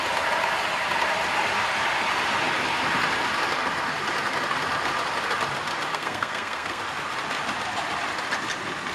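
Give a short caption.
Model trains running on a layout's track.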